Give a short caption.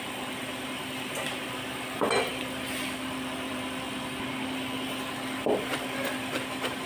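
Kitchen knife slicing browned pork belly on a plastic cutting board: a run of light irregular chopping taps with a few louder knocks now and then, over a steady low hum.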